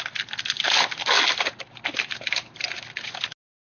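A trading card pack's wrapper being torn open and crinkled by hand: a dense run of crackling and small snaps that stops abruptly near the end.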